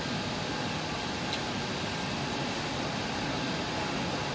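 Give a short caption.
Multi-spindle CNC gantry boring machine with servo-driven drill heads running.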